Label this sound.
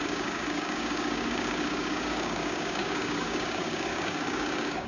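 sewing machine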